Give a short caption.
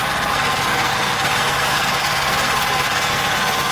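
Film projector running steadily, a constant mechanical whir that plays on without a break.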